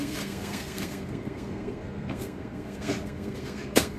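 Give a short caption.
Steady background hum of a workroom, with several sharp clicks and knocks scattered through it.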